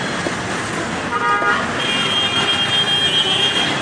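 Busy street traffic noise with vehicle horns: a short horn toot about one and a half seconds in, then a longer, higher-pitched horn held from about two seconds until near the end.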